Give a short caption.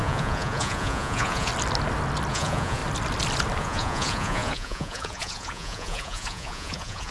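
Wooden Greenland paddle stroking through calm sea water from a kayak, with splashes and drips and a few sharper splashes.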